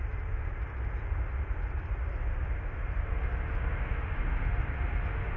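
Antonov An-124-100 Ruslan's four Progress D-18T turbofans running as the freighter rolls along the runway: a deep rumble under a steady jet roar, growing steadily louder.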